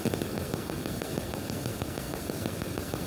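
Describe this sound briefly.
Kitchen knife chopping cooked chicken on a plastic cutting board.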